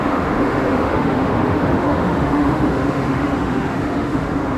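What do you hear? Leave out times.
Steady street traffic noise with a low, continuous engine hum, slowly getting quieter.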